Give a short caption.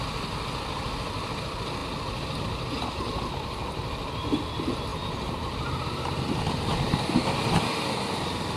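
Motorcycle engine running with steady road and wind noise, picked up by a chest-mounted action camera.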